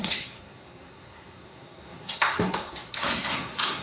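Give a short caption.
A small terrier going into a plastic travel crate and moving about in it, heard as two bursts of quick clattering knocks and scrabbling.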